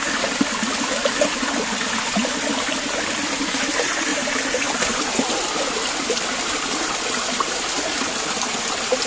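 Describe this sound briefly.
Shallow rocky stream running, water trickling and splashing over stones at a small cascade in a steady rush, with a few faint ticks.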